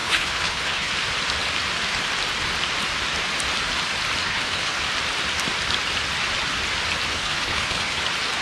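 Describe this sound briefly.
Steady rain falling, an even hiss with a few single drop taps standing out now and then.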